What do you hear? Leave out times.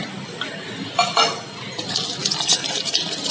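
Wire whisk beating thin chocolate biscuit cake batter in a stainless steel bowl.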